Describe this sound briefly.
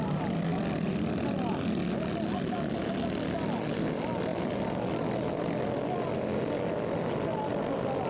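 Several 6–7 horsepower ketinting long-tail racing boat engines running at full throttle together, a dense droning whine whose pitches keep bending up and down as the boats race past.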